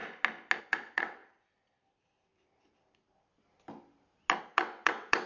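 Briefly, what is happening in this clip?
A plastic mallet tapping a wooden block to press a bend into the aluminium tab of an aircraft trim tab, tightening the bend.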